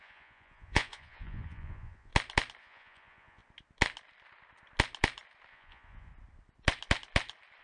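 AR-style .22 rifle fitted with a titanium muzzle brake firing about eleven sharp shots, some single and some in quick pairs, with a fast string of three near the end. Each shot is followed by a short echo.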